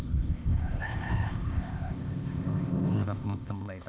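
Wind buffeting the microphone in a steady low rumble, with a rooster crowing about a second in.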